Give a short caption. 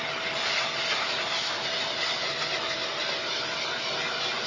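Vacuum cleaner motor running steadily: a rush of air with a constant whine over it.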